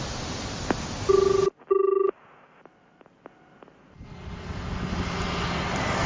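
Steady road noise, then a telephone ring in the classic double burst, two short rings with a brief gap, about one and a half seconds in. After a near-quiet pause with a few faint clicks, traffic noise swells as a bus comes along the road.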